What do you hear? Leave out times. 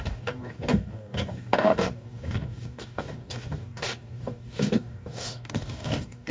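Handling noise on a wooden workbench: scattered knocks and clicks as a corded electric drill is moved about and a screwdriver is laid down, over a steady low hum.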